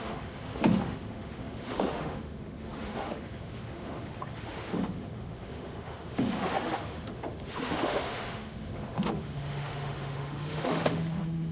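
Small lake waves lapping on a sandy shore, a soft wash every second or two, over a low rumble of wind on the microphone. A faint steady low hum comes in about nine and a half seconds in.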